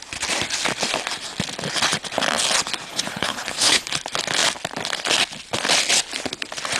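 Paper postal envelope being handled and torn open: irregular crinkling, rustling and tearing of paper, with louder spells past the middle.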